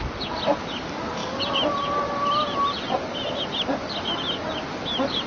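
Buff Orpington chicks peeping in quick runs of short, high chirps, with the mother hen's soft low clucks now and then.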